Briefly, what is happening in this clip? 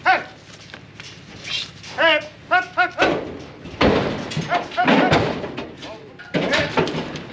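Heifers being loaded into an aluminium livestock trailer: repeated thuds and clatters of hooves on the trailer floor and bodies knocking its sides, mixed with people's shouted calls driving them in.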